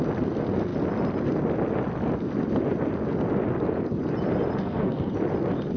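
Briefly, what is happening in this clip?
Bicycle rolling over an unpaved forest path: a steady rumble and rattle from the tyres and bike.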